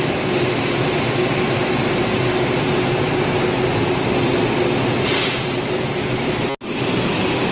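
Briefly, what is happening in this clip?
WAP-7 electric locomotive standing at the platform with its cooling blowers running: a loud, steady whir with a steady hum.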